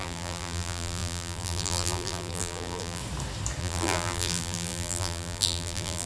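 Stuffed chana dal puri deep-frying in hot oil in a kadhai: a faint sizzle with scattered sharp crackles and clicks, over a low steady hum.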